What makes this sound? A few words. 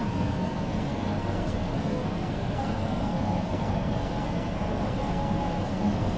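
subway train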